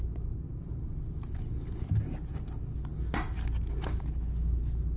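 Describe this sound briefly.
Trading cards handled with gloved hands: a card slid into a plastic sleeve and a rigid clear plastic toploader, with soft scrapes and rustles and a few sharp clicks.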